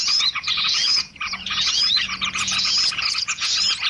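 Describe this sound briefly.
Dense, loud chorus of many small songbirds chirping and whistling over one another without a break, a bird-lure (pikat) recording made to call small birds in, with bulbul calls such as yellow-vented bulbul (trucuk) and sooty-headed bulbul (kutilang) in the mix.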